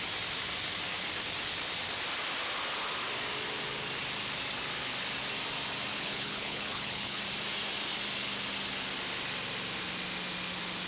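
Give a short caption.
Nitromethane-burning supercharged Top Fuel Hemi engine running at a pit warm-up, extremely loud and distorting the microphone. Its pitch holds steady.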